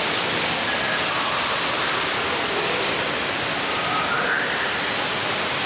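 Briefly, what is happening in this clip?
Steady rushing of an indoor waterfall, with faint, scattered bird calls from the aviary over it.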